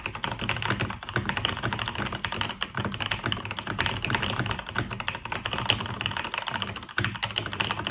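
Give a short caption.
Steady, fast typing on a 1998 Cherry G80-1800 keyboard fitted with lubed and filmed Cherry MX Black linear switches, plateless, with PBT keycaps.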